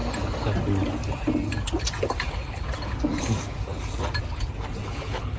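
Chopsticks and a ladle clicking and clinking against small porcelain bowls and a steel pot during a meal, a sharp tap every second or so, over a low steady rumble.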